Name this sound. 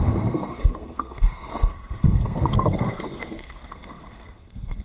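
scuba bubbles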